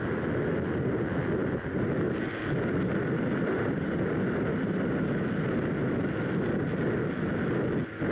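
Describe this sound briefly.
Onboard noise of a ParkZone Radian Pro electric RC glider in flight.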